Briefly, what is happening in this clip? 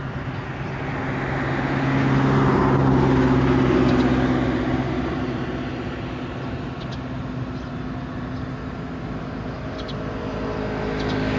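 Motor vehicles passing by on a road one after another, about four passes, each one swelling up and fading away.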